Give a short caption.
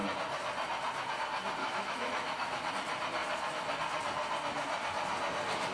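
American Flyer S-gauge model trains running around the layout: a steady whirring rumble of locomotive motors and wheels on the track.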